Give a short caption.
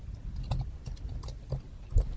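Typing on a computer keyboard: irregular key clicks.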